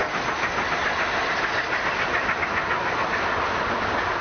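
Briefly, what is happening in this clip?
Metre-gauge steam locomotive working a coal train.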